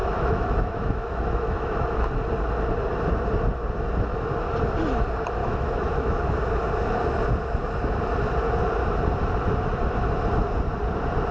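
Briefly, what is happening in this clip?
Loud, steady wind rushing over the microphone of a bike-mounted camera on a fast downhill ride, a dense low rumble.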